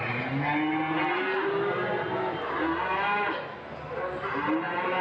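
Several cattle mooing, long drawn-out calls one after another that overlap at times.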